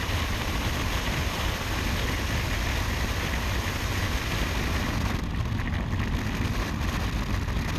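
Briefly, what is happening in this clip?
Freefall wind rushing over the camera's microphone.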